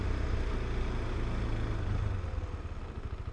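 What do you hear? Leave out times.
KTM 390 Adventure's single-cylinder engine running on the move, with wind rushing over the helmet-cam microphone.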